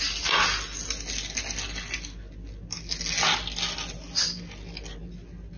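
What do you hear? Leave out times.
Knife cutting through a toasted sandwich's crisp bread: two longer stretches of scratchy sawing and crunching.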